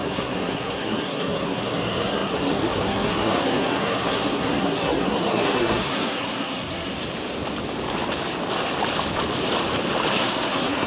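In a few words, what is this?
ocean waves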